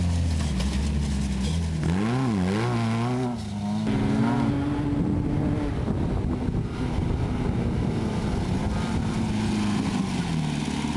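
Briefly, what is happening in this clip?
Off-road racing buggy engines revving hard, their pitch climbing and dropping again and again as the throttle is worked.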